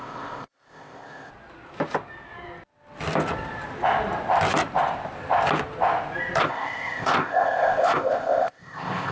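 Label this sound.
cleaver chopping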